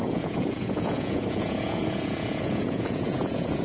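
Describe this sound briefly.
ATV (quad bike) engines running steadily as the quads ride across sand.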